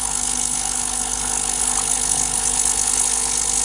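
Nespresso CitiZ coffee machine's vibration pump running steadily, pushing water through the brewing unit and out of the spout. It makes a steady hum over a high hiss.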